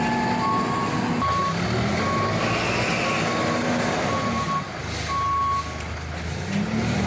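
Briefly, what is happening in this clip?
Tata Hitachi Shinrai Prime backhoe loader's diesel engine running and revving as it works the loader bucket, its pitch dropping and climbing with each change of direction.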